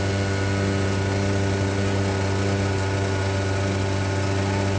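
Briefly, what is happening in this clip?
A small motor-driven blower running steadily with an even hum, forcing air into a burning steel drum, over a steady rush of air and flame.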